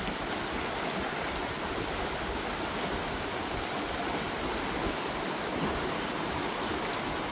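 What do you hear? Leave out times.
Small rocky mountain creek running over stones, a steady rush of water.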